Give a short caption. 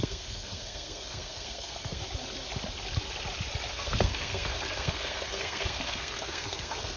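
Steady high-pitched chorus of insects, with scattered footsteps scuffing and tapping on bare rock.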